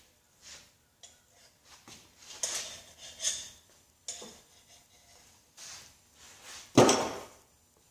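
Metal tools and parts being handled while a machine is set up: scattered clinks and clatter, with one heavier clunk about six and a half seconds in.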